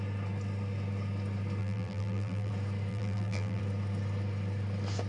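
Electric oven running with a steady low hum while bread bakes inside, with a couple of faint ticks; the hum fades out near the end.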